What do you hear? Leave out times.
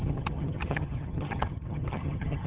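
Mountain bike rolling fast downhill on a rough dirt trail.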